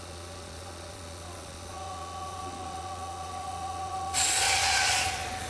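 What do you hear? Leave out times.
Steady low hum on a railway platform.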